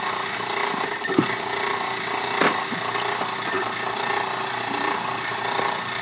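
Drop pipe of a submersible well pump being pulled up out of the well through a wooden frame: a few knocks and clicks, the sharpest about a second in and near two and a half seconds in, over a steady mechanical hum.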